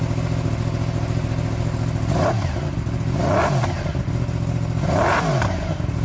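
Yamaha R1's crossplane-crank inline-four, breathing through a Termignoni exhaust, idling and then revved in a series of short throttle blips, each rising and falling in pitch, starting about two seconds in.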